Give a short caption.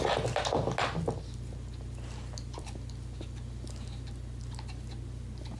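Belgian Malinois gnawing a red rubber ring chew toy.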